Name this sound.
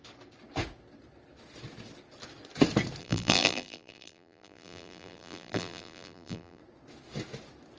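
kitchen sink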